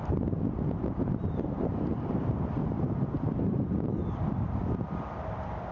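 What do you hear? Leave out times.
Steady low outdoor rumble.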